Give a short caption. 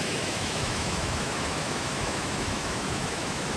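Waterfall cascading down a rock face: a steady, dense rush of falling water.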